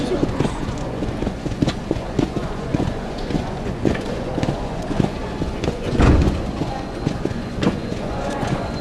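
Footsteps clicking on a hard floor, many light irregular steps. About six seconds in there is one louder, deeper thump as a glass door with a metal bar handle is pulled open.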